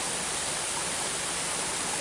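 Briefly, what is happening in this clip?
Small mountain waterfall running with a steady rushing noise, its flow low in the dry season.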